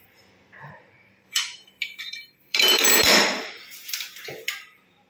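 Hard metal clinks and a clatter from a steel pipe wrench being handled and put down after tightening a tap extension piece: a few light clicks, then a loud ringing clatter about two and a half seconds in, followed by a few smaller knocks.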